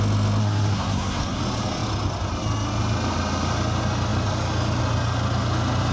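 The 1972 Farmall Cub's four-cylinder flathead gasoline engine running; about half a second in it quietens as the throttle is pulled back, then it idles steadily.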